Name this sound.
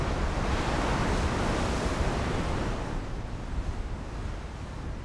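waves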